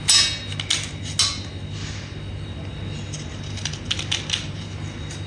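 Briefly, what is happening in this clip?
A metal blade scraping and breaking chunks off a soaked block of broken-white clay, with scattered crisp cracks and crumbling clicks.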